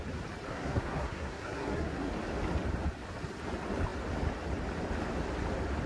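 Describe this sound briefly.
Rushing water of a rocky river, a steady, loud rush of noise with a deep rumble underneath.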